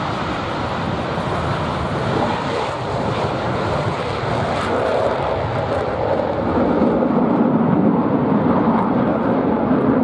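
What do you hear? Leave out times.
Loud jet noise from the twin General Electric F414 turbofans of two Boeing F/A-18 Super Hornets taking off together and climbing away.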